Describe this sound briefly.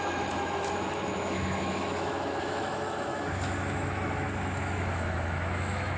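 Kirovets K-700-series articulated tractor's diesel engine working hard under load as it pulls a deep-ploughing plough.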